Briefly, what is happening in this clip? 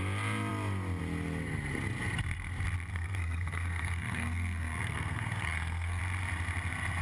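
Classic BMW racing sidecar outfit's boxer twin heard from on board.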